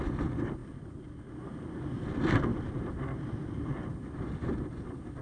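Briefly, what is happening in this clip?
Wind buffeting the microphone of a camera flying on a kite, a heavy low rumble that swells and dips in gusts.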